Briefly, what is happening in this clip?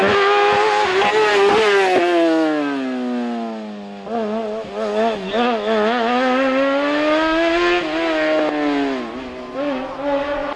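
Race car engine revving hard through a slalom chicane, its pitch rising and falling again and again as the driver accelerates, lifts and shifts between the cones.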